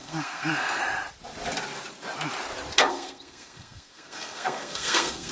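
Rustling through grass and brush while a sheet-metal mower guard is picked up and turned over by hand, with a sharp knock about three seconds in.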